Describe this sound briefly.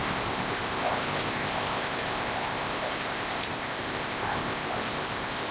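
Cauliflower florets sizzling softly in a frying pan as they are stirred, with a few light clicks of the spatula against the pan.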